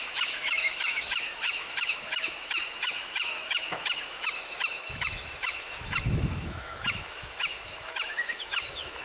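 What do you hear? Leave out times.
Shorebird calls in several short sections.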